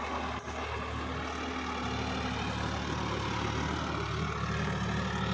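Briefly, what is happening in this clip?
Sonalika DI-50 RX tractor's diesel engine running steadily under load while its rear rotary tiller churns dry soil.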